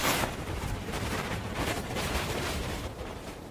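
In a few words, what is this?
fabric rustling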